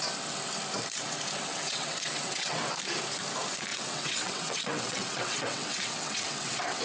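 Metal fish scaler scraping the large scales off a blue fish, a quick series of irregular rasping strokes with scales clicking off against the steel sink.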